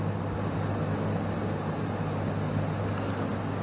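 Steady low hum and faint hiss of room noise while viscous glycerin is poured, the pour itself making no clear sound. A single sharp knock comes near the end.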